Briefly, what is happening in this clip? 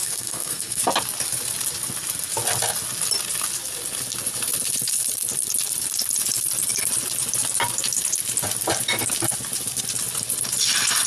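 Egg omelette sizzling in a hot nonstick frying pan, with scattered taps and scrapes of a spatula against the pan as the omelette is rolled.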